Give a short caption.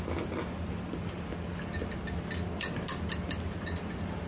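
Someone slurping thin noodles in broth from a ceramic bowl, with chopsticks clicking against the bowl.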